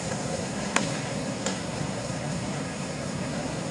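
A few light metallic clicks of a hand tool against a clamp pad of a split-frame pipe beveling machine while it is clamped down onto the pipe, the sharpest about a second in and near the end, over a steady background hum.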